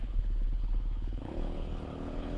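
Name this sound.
dirt bike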